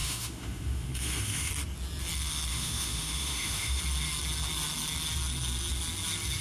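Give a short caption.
Electric podiatry nail drill spinning a white ceramic cone bit and grinding down a thickened toenail, a continuous grinding whir over a low motor hum.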